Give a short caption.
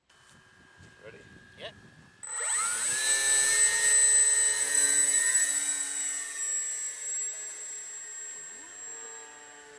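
Electric RC model glider's motor and propeller running up to full power at launch: a sudden loud, high steady whine with a buzz beneath it. It slides down in pitch and fades as the model climbs away.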